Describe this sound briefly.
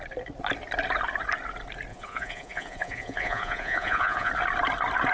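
Water rushing and gurgling as heard underwater by a camera towed through a lake while trolling, with a steady hum beneath.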